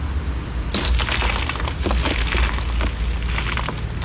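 Loose rocky soil and small stones being pushed into the hole around a cardboard sonotube as it is backfilled: a dense gritty crackle and patter that starts about a second in, over a steady low rumble.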